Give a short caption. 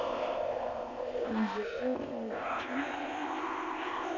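Group B rally cars' engines driven hard on gravel stages, the note repeatedly climbing and dropping with gear changes and lifts. Several short passes are cut one after another.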